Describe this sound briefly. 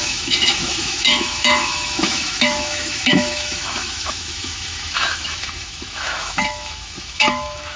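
Biryani masala sizzling as it fries in a pot while a ladle stirs it, with irregular scrapes and knocks against the pot.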